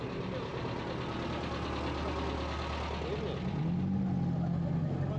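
An NSU Prinz's small rear-mounted, air-cooled engine running at low revs as the car creeps past, its steady note growing gradually louder as it comes close.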